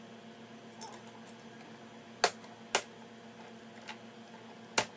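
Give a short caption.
Hard plastic toy parts snapping into the toy tray of a baby activity chair.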